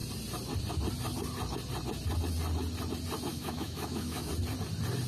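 Coconut meat being grated by rubbing a piece of coconut quickly back and forth on a rough stone slab: a rapid, steady rasping scrape, several strokes a second.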